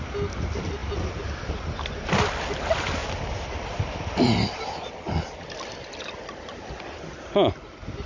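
Water splashing and sloshing as a hand reaches into shallow canal water and lifts out a heavy metal object, with the loudest burst of splashing about two and a half seconds in.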